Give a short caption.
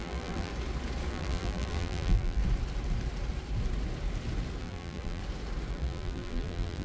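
A car driving in heavy rain, heard from inside: a steady low rumble of engine and tyres on the wet road with the hiss of rain and spray.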